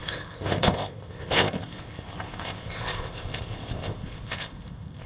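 Footsteps on concrete roof tiles: sharp clacks and knocks as the tiles shift underfoot, two loud ones about a half and one and a half seconds in, then a few lighter taps.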